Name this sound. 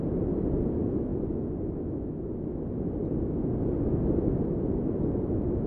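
rushing noise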